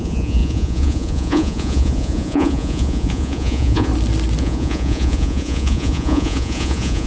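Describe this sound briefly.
Bacon-wrapped jalapeno poppers sizzling over hot charcoal, with a few light clicks of metal tongs against the food and grate as the poppers are turned.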